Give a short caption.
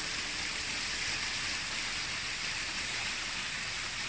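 Steady rush of a clear, shallow mountain stream flowing fast over pebbles and stones.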